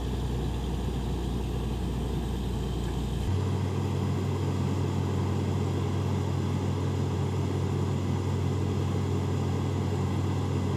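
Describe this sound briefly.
Truck-mounted borewell drilling rig running loud.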